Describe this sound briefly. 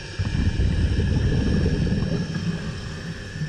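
Scuba diver breathing through a regulator underwater.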